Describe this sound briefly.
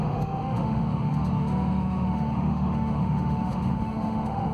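Scania DC13 inline-six diesel of a rear-engined coach running under way, heard inside the passenger cabin over road and tyre noise, its note shifting slightly with speed.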